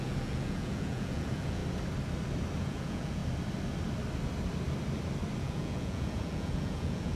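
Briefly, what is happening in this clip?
Steady flight-deck noise of an Airbus A320 in flight on approach: a low rumble with a hiss above it, and a few faint ticks.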